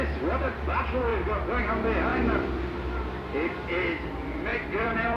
Jacksons Ln, Scarborough, UK - Barry Sheene Classic Races 2009 ...
Barry Sheene Classic Races 2009 ... one point stereo mic to minidisk ... 600 bikes ... in line fours and twins ...
23 May 2009, 13:30